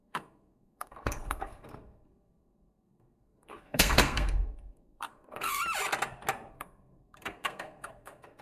Doors, glass door, frame door, open, close, reverb, door creaking
creak, door, frame, glass, squeak, wood, wooden